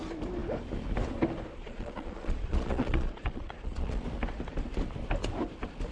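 Mountain bike riding down a rooty dirt trail: tyres rumbling and the bike knocking and rattling over roots, with irregular clicks and thuds.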